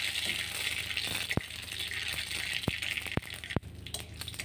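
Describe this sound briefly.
Metal spatula clinking and scraping in a steel kadai of hot oil. After ingredients are tipped in.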